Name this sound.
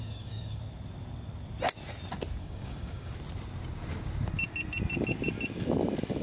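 golf club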